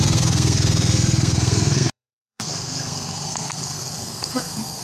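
A small engine running steadily with an even pulse for about two seconds, cut off abruptly. After a brief silence comes a much quieter steady high insect buzz with a few faint clicks.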